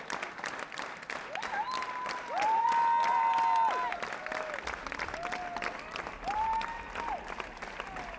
Namur, Royal Theater, standing ovation for Electre
Electre from Sophocle adapted by Wajdi Mouawad with Bertrand Cantat in the Choirs.
PCM-M10 internal microphones